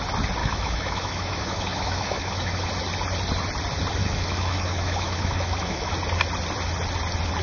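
Steady outdoor rushing noise with a low hum underneath; no bird calls stand out.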